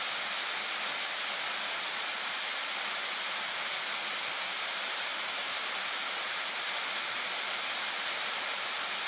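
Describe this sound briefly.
Heavy rain falling on a sheet-metal roof, a steady, even rush.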